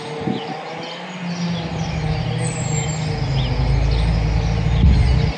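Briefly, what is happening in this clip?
Wind gusting across the microphone in a low rumble that drops away briefly several times.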